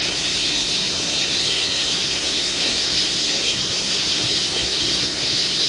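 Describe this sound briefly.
Industrial gable/wall-mount exhaust fan running steadily: an even rush of air with a steady low hum under it.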